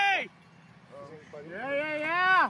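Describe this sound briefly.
A low steady rumble.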